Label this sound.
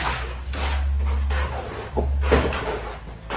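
trowel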